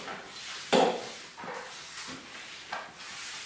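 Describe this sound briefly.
A wet mop sloshed and wrung in a bucket of water and pushed over a tiled floor.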